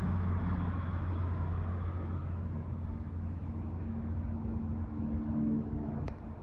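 A steady low motor hum, with a single short click about five and a half seconds in.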